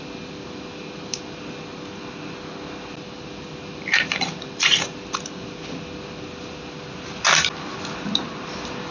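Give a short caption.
Plastic makeup containers and a plastic jar being handled: scattered sharp clicks and knocks.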